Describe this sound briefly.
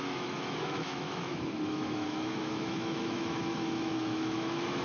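Rock crawler's engine revved hard and held at high revs as it climbs a steep rock hill.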